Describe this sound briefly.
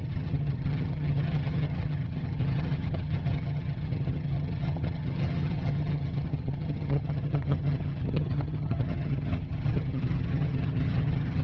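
Kawasaki ER-6n's 650 cc parallel-twin engine running under way, heard from on the bike.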